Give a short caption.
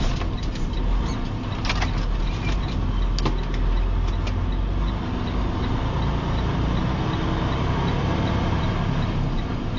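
Semi-truck's diesel engine and road noise heard from inside the cab, a steady low rumble as the truck rolls slowly into a dirt yard.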